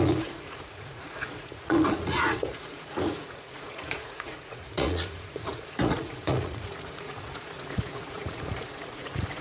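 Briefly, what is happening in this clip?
Steel ladle scraping and knocking against an aluminium pot as a thick chicken curry is stirred, in repeated sharp clinks.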